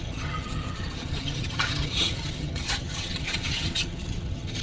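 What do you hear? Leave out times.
Egg cartons being opened and handled: a string of sharp clicks and scrapes over a steady low hum, picked up by the camera sunglasses' small built-in microphone.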